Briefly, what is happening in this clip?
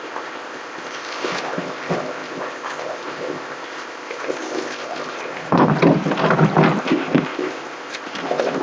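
River water rushing and lapping against a loaded canoe, with wind on the microphone.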